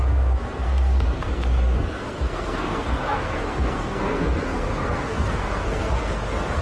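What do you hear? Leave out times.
Shallow surf washing around the wader, with gusting wind buffeting the microphone and a crowd of onlookers talking indistinctly in the background.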